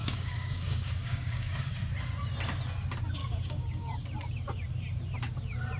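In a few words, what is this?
chicken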